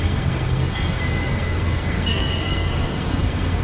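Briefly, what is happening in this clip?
Light chiming.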